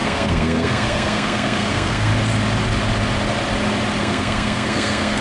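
Steady background hiss with a faint low hum, with no distinct event standing out.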